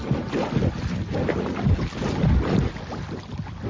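River water splashing and sloshing irregularly around a small inflatable boat close to the microphone, with wind buffeting the microphone.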